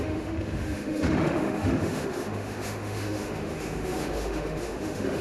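Two loud thumps a little under two seconds apart, then a steady low hum.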